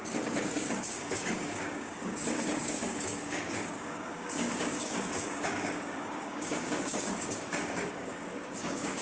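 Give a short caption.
Automatic corrugated cardboard partition assembly machine running.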